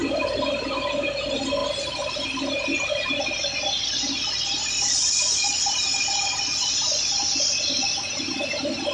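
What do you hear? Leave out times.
Tractor-driven wheat thresher running steadily while wheat sheaves are fed into it. It is driven through its shaft by an Al Ghazi tractor, and gives several steady tones over a constant rushing noise.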